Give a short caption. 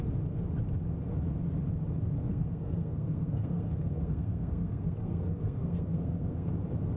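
Steady, loud low rumble of wind and road noise inside a moving car's cabin, driving through a dust-laden outflow wind.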